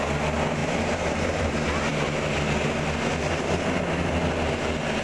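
A loud, steady mechanical drone with a low hum, unchanging throughout.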